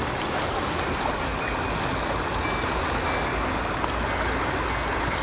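Small rocky stream flowing over stones close by: a steady wash of running water.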